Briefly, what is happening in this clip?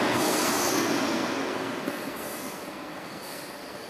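A KTX high-speed trainset running past on steel rails.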